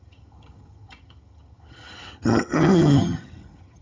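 A man coughs once about two and a half seconds in: a breathy rush, then a loud voiced cough that falls in pitch. A few faint clicks come before it.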